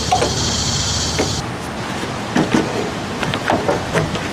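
Scattered light clicks and knocks from hands handling a wrench and a piece of cardboard under a garden tractor, ready to open the oil drain plug. A steady high hiss runs underneath and cuts off about one and a half seconds in.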